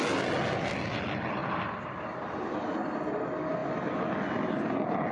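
Jet roar of a Thunderbirds F-16 fighter passing, loudest at the start and dying down over the first two seconds into a steady distant rumble.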